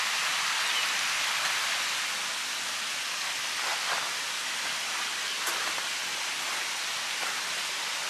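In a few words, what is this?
waterfall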